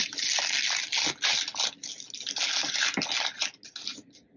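Plastic wrapping crinkling and rustling in the hands as a small bottle is unwrapped, with many sharp crackles that stop a little before the end.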